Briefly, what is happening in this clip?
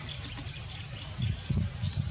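Forest ambience: a steady low rumble, with faint bird chirps scattered through.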